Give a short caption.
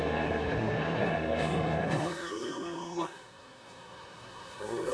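A live band's final distorted electric-guitar chord rings out loud and steady over deep low notes.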